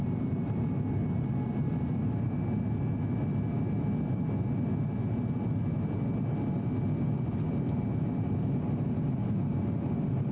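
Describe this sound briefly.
Steady cabin roar of an Airbus A350-900 in flight, heard at a window seat: engine and airflow noise from its Rolls-Royce Trent XWB engines, with a few faint steady whining tones above it.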